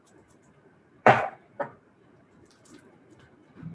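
Two brief knocks about half a second apart, the first much louder, from small glass essential-oil bottles being handled on a kitchen counter, with a few faint clicks near the end.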